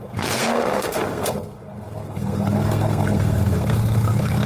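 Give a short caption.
Straight-piped 3800 V6 exhaust of a Pontiac Grand Prix GT, heard right at the tailpipes.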